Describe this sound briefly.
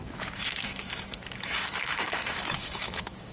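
A knife cutting through a crisp, flaky pastry crust on parchment paper.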